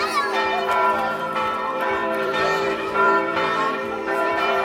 Christuskirche, Hamm, Germany - Yes Afrika Festival...
… we are at the community hall of a Lutheran church, the “Christuskirche”, in Hamm West… a large very colourful audience is gathered here… many in African attire… people are streaming in and out of the hall, children running around… it’s Saturday, church bells are ringing, often… mixing in with the Festival’s multilingual voices… and the constant beat from the hall… it’s the Yes Afrika Festival 2014…